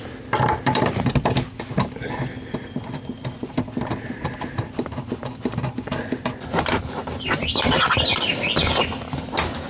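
Scattered light knocks and clinks of hands handling bolts and tools at a Jeep Wrangler's rear-seat floor mounts, busiest about a second in and again near the end.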